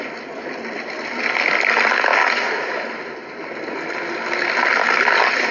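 Water jets of a dancing fountain rushing and splashing into the pool, swelling and fading in waves, loudest about two seconds in and again about five seconds in.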